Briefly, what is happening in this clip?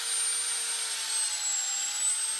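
Corded electric drill with a wire brush, running at speed as it scrubs old rubber out of a car's upper engine-mount bushing. The motor pitch rises and dips a little under load.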